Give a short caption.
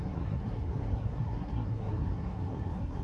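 Steady low rumble of road and tyre noise heard from inside a car's cabin while driving along a highway, holding an even level throughout.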